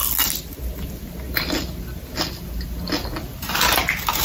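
A person biting into a crisp fried chicken taquito, then chewing it. Faint, soft crunches of the fried tortilla shell come a few times over the next few seconds.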